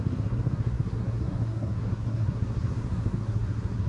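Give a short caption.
Steady city road-traffic rumble.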